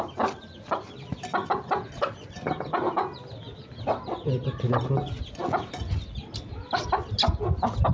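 Hens clucking in a quick, irregular run of short calls, with a few low thuds around the middle and near the end.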